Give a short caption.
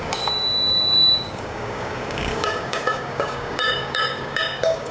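Stainless steel bowl knocking and clinking against an iron kadhai as boiled dal is tipped out of it: a run of sharp metallic knocks, some ringing briefly.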